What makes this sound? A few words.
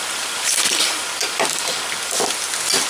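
handling noise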